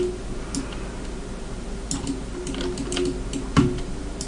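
Scattered clicks and key taps from a computer keyboard and mouse, with one louder click near the end.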